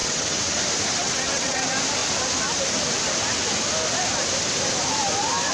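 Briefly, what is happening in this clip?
Waterfall pouring down onto a crowd of bathers: a loud, steady rush of falling water.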